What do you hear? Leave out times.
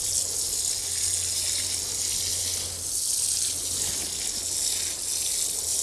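Water pouring and spattering steadily onto freshly sown vegetable beds, watering the seeds in.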